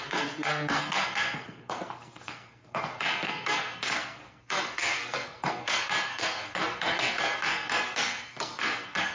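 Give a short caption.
Hockey stick blade rapidly striking rubber pucks back and forth on a bare concrete floor in a quick-hands stickhandling drill.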